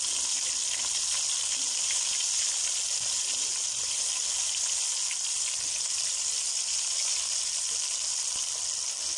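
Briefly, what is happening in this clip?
Besan-coated eggplant slices deep-frying in hot ghee in an aluminium wok.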